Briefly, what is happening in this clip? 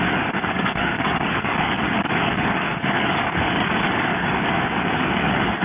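Steady rush of wind and road noise from a motorcycle travelling at highway speed, about 76 mph.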